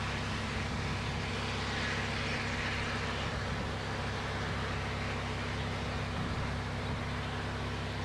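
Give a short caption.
A vehicle engine running steadily at idle, a low even hum.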